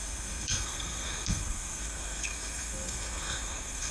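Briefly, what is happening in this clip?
Scattered clicks and light knocks of small metal parts of a Honda GX35 engine being handled and fitted by hand.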